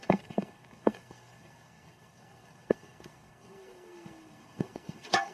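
A few sharp, scattered clicks and knocks of a hand-held camera being handled close to a computer case, over a faint steady background noise.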